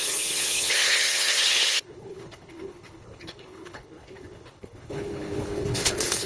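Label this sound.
angle grinder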